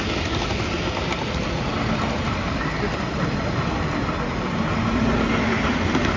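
Steady din of a busy model train show hall: a model train running on the layout amid the low chatter of the crowd.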